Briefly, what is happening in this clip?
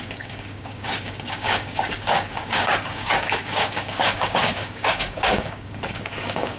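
A paper mailing envelope being torn open and handled: a string of short rips and rustles.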